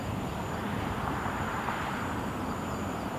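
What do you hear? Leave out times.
Steady low rumble of outdoor machinery with wind noise, and a faint steady high-pitched whine above it.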